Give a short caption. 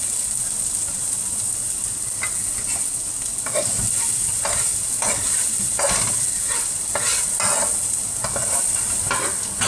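Bitter gourd and egg frying in a wok: a steady sizzle under the scrape and tap of a spatula stirring against the pan.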